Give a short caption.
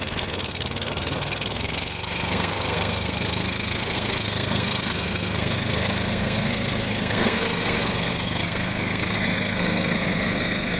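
Ferrari 95RS compact tractor's Lombardini diesel engine running steadily under load, driving its rear-mounted PTO brush cutter through weeds.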